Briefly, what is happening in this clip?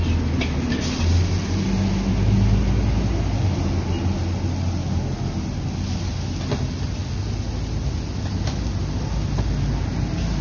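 Prawns frying and sizzling in hot oil in a wok while a metal wok spatula stirs and scrapes.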